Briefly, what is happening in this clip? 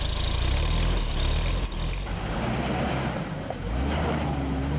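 Off-road 4x4 engines running and revving as they climb, heard in several short clips cut one after another, one of them a Suzuki Samurai.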